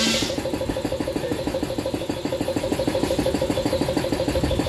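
A machine running steadily in the background, with an even pulse about six times a second. A short hiss-like burst comes right at the start.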